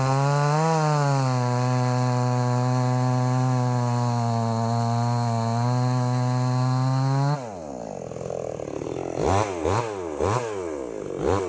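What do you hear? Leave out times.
Brand-new MTM 62 SX two-stroke chainsaw cutting a log at full throttle, its pitch dipping now and then as the chain loads up in the cut.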